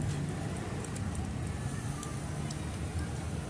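Meat sizzling on a mukratha grill-hotpot pan, a steady low rumble beneath it, with a few faint clicks of metal tongs.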